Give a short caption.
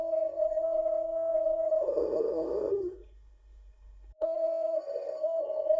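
Rottweiler howling.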